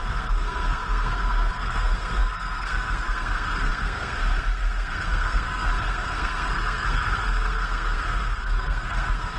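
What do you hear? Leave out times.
Motorcycle cruising steadily at highway speed: a constant rush of wind noise over the engine's drone, with low wind buffeting on the microphone.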